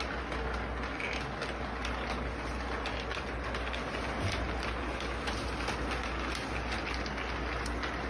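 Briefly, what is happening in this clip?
Model electric train running on tabletop track: a steady run of irregular small clicks and rattles from its wheels and cars on the rails, over a steady low hum.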